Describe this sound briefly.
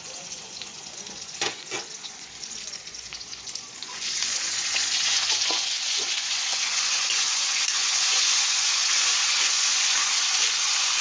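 A pot of soup boiling on a gas stove, a steady bubbling hiss with scattered clinks.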